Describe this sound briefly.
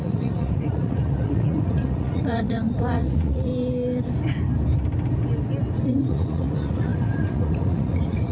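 Steady low rumble of engine and tyres heard from inside a vehicle moving at speed along a highway.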